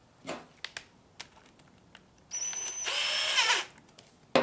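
A cordless DeWalt impact driver runs briefly on the nut of a stainless exhaust band clamp, taking the clamp apart: a high whine for about half a second, then louder for under a second, winding down. Light handling clicks come before it, and a louder knock just before the end.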